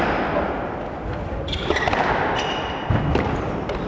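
Squash rally: the ball knocked by rackets and off the court walls, a few sharp knocks in the second half, with short high squeaks of shoes on the court floor over the murmur of the hall.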